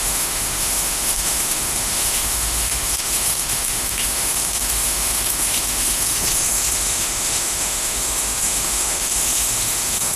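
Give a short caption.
Torrential rain falling steadily: a dense, even hiss with many small sharp taps of drops through it.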